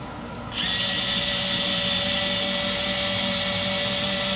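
Small cordless power driver spinning a guitar tuning peg to wind a string back up to tension, a steady motor whine that starts about a second in and holds one pitch.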